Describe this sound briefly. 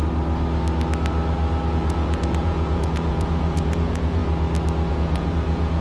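Single-engine light airplane's piston engine and propeller droning steadily, heard from inside the cockpit while climbing out after takeoff.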